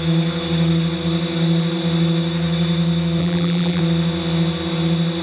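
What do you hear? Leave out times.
3DR X8 coaxial octocopter's electric motors and propellers humming steadily, heard from its onboard camera, with a high motor whine over the drone hum. The pitch dips and recovers several times as the throttle changes.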